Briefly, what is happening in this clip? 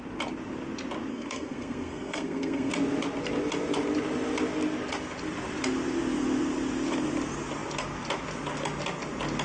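Hand-cranked LEGO plastic mechanism working: a crank and pulley with a rubber-band drive turn a lever arm, with many sharp, irregular plastic clicks and clacks over a low whirring hum.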